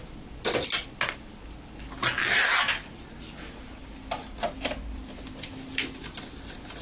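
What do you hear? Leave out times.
Scattered light clicks and taps of hands and tools handling a laser printer's plastic parts.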